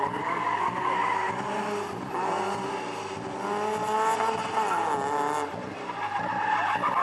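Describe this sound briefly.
Fiat Seicento's small petrol engine revving up and down as it is thrown round a tight slalom.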